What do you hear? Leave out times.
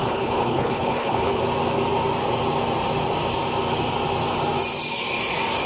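Meat-cutting bandsaw running with a steady hum.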